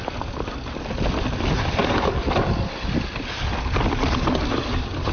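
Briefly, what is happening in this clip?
Wind rushing over the camera microphone as a mountain bike runs downhill on a dry dirt trail, with tyres rolling over the ground and frequent knocks and rattles from the bike over bumps.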